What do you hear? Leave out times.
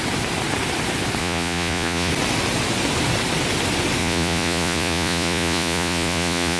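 Muddy debris-flow water rushing and cascading over a roadside wall onto a flooded road.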